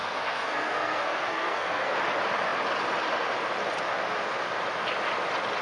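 Steady rushing noise of a small boat under way on harbour water, its engine and water along the hull blending into an even roar.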